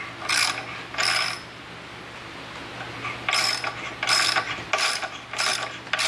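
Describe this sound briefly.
Ratcheting tap wrench clicking in short rattling bursts as a tap cuts threads into a steel plate.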